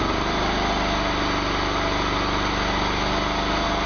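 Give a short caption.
Engine of a chainsaw milling machine running steadily.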